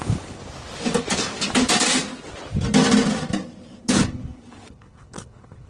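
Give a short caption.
Handling noises as a small metal tent stove is carried in and set down: footsteps on the groundsheet, fabric rustling and metal clunks.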